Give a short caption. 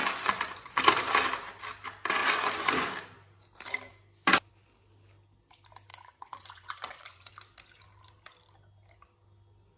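Ice cubes being cracked out of a plastic ice tray and clattering into a glass mug, in repeated bursts.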